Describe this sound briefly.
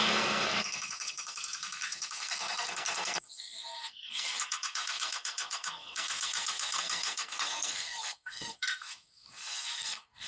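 Hand ratchet wrench clicking in quick, even runs as it turns bolts on a truck steering knuckle.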